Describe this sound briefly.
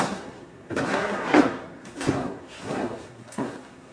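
Wooden drawers and cupboard doors being pulled open and pushed shut.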